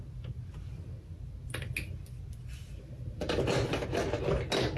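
Light clicks and taps of makeup products being handled: a few about two seconds in, then a dense run of clicking from about three and a half seconds on.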